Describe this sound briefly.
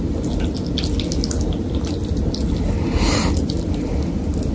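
Close-miked wet eating sounds: fingers squishing through curry-soaked rice and tearing mutton off the bone, with chewing and lip smacks heard as many small wet clicks over a steady low background noise.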